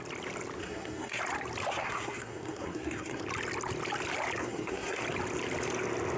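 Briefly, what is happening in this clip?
Shallow water lapping and trickling at the bank.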